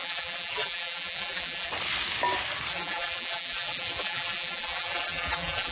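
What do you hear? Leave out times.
Prawns frying in masala in a pan, sizzling steadily while a spatula stirs, scraping and clinking against the pan.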